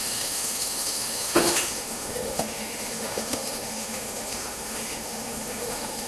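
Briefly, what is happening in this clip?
Tap water running steadily into a stainless-steel sink, with a few light knocks.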